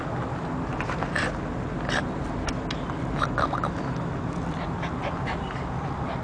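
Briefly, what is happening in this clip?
Black chow puppy making scattered short grunts and squeaks while she plays, mixed with sharp clicks.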